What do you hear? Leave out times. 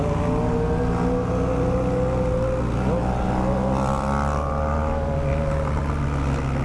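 BMW R1200 GS Adventure's boxer-twin engine under way, its pitch climbing as the bike accelerates and dropping back at each change, several times over, with steady road and wind noise beneath.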